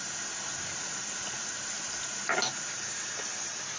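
Steady high background hiss, with one short clink of metal on glass about two seconds in; the sound cuts off abruptly shortly before the end.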